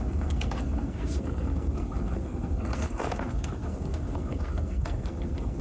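Footsteps crunching in fresh snow: scattered soft crunches with a louder pair about three seconds in, over a steady low rumble.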